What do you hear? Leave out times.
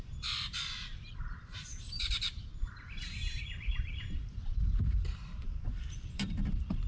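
Songbirds calling and singing.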